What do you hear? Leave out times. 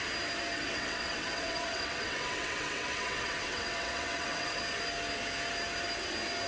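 A short, loud, steady beep tone.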